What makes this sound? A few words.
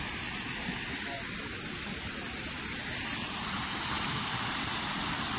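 water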